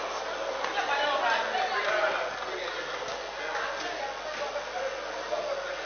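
Indistinct voices and chatter from spectators around a boxing ring, several people talking at once.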